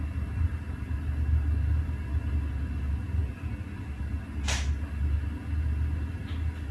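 Low, steady rumble of idling diesel multiple units, muffled as if played back from a VHS tape, with one short hiss about four and a half seconds in.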